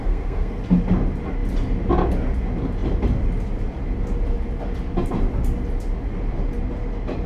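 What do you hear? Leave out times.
Running noise of a KiHa 37 diesel railcar with its DMF14HZ diesel engine, heard from inside the front cab: a steady low drone with a faint constant hum. Irregular clicks and knocks from the wheels and track come through it.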